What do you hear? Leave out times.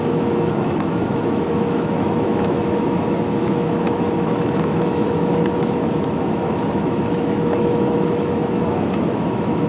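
Airbus A320 cabin noise during the descent toward landing, heard from a seat over the wing: a steady rumble of engine and airflow with a constant whine through it.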